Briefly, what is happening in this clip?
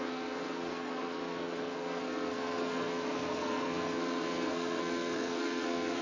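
A 12-inch Belsaw planer/molder running, a loud steady machine noise with a hum of several steady tones, as its molding cutter shapes a board. A few brief knocks come first.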